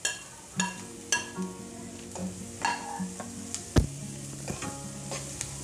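Spatula stirring diced carrots and onions in a hot nonstick wok: light sizzling with repeated scrapes and taps against the pan, about two a second, and one sharper knock about three and a half seconds in.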